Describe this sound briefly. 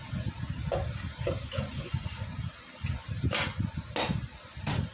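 Sharp metal knocks and clacks as the clutch cover of a TVS Star City 110 engine is set onto the crankcase over its gasket and knocked into place, about six in all.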